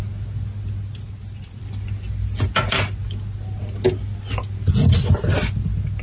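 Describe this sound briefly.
Scattered clicks, taps and short rustles from handling a crumpled metal tube of Goop adhesive and small plastic model parts.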